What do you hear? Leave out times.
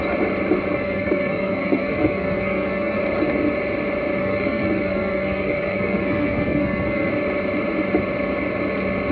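Water rushing and splashing along the hull of a J/111 sailboat under way, over a steady droning hum, with a few light knocks.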